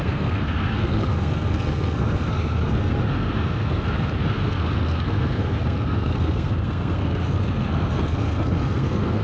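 Wind rushing over a hang glider's wing-mounted action camera in flight: a loud, steady, buffeting rumble, strongest in the low end.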